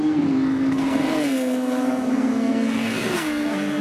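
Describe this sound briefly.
Ginetta GT Supercup race cars' V6 engines at racing speed.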